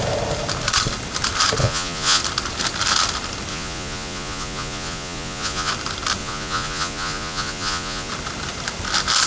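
Hand-turned 5x5x5 Rubik's cube (Professor's Cube): its plastic layers click and clack in two quick runs of turns, with a pause between them and one louder clack near the end, as its edges are paired up.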